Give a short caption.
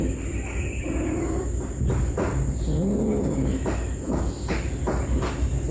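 Cats mating, yowling and growling: repeated low, drawn-out moans that rise and fall.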